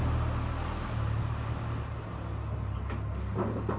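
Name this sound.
traffic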